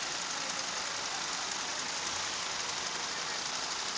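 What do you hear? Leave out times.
Many VéloSoleX mopeds' small two-stroke engines running together in a steady drone as the group rides.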